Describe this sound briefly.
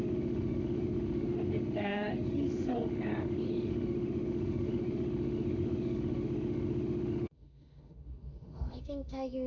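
A boat's engine running steadily, a constant loud drone.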